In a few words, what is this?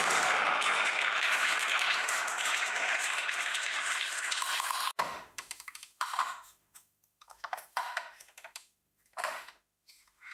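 marbles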